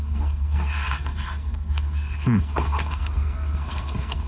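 Old newspapers rustling and crinkling as they are handled and moved around in a wooden trunk, with a short, louder scrape or knock about two and a half seconds in, over a steady low hum.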